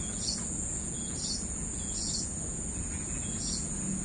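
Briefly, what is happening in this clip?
Backyard ambience: crickets keep up a steady high trill while small birds chirp short notes over and over, above a faint low hum of distant traffic.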